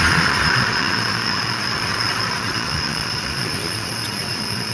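Night insects, crickets, chirring steadily in a thin high chorus. A broader rushing noise fades away over the first second or two.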